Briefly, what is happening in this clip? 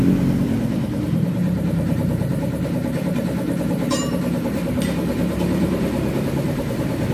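A motorcycle engine running steadily in the background, its revs rising and falling a little.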